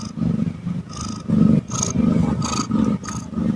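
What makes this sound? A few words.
cat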